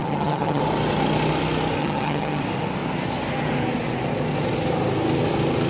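Small go-kart engines running steadily as several karts drive around the track.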